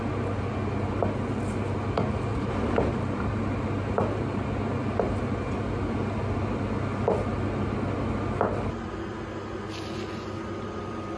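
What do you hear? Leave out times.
Chef's knife chopping luncheon meat on a plastic cutting board.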